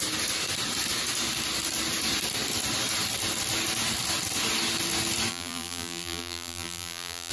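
Model 583 series train running along the track: a steady rattling hiss of wheels over the rails and joints with a faint motor hum, growing a little louder as it comes closer.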